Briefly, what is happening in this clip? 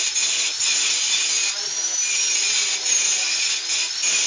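Angle grinder grinding down the welded joints of a steel bicycle frame to smooth them. Its high whine dips several times and climbs back.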